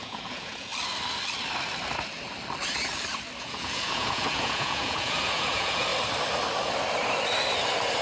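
Ice auger boring a test hole through pond ice to check its thickness: a steady grinding noise that builds gradually and stops abruptly at the end.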